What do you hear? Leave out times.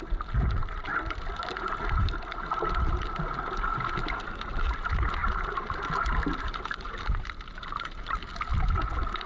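Muffled water noise heard underwater while snorkeling: continuous gurgling and sloshing with many irregular low thumps from the swimmer's movement in the water.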